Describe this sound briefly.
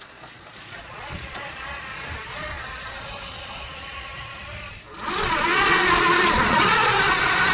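Electric drive motor and gears of a radio-controlled rock crawler whining as it crawls.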